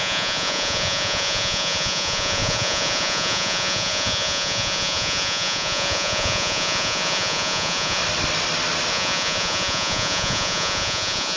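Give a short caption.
Angle grinder clamped in a bench vise, running steadily with a constant motor whine, while the tip of a twist drill bit is ground against its abrasive disc to sharpen it, with a continuous hiss of metal being ground.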